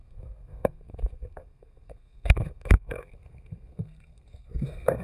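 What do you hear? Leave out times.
Irregular muffled knocks, bumps and clicks heard underwater through a submerged camera, with a low rumble of water beneath.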